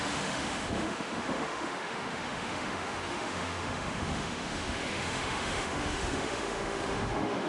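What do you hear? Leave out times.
Jet engines of an Airbus A320 airliner running at low taxi power: a steady rumble and hiss.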